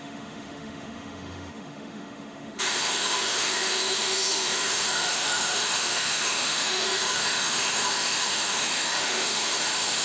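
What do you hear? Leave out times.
Modern M608 table saw (1200 W) ripping a solid pine board.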